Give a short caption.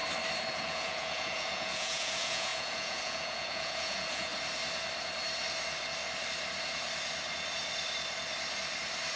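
Union Pacific SD70ACe diesel locomotive and freight cars rolling away, their engine drone, wheel noise and a steady tone fading gradually as the train recedes.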